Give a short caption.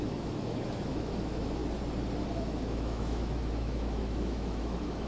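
Marunouchi Line subway train running into the station and slowing to a stop, heard as a steady low rumble.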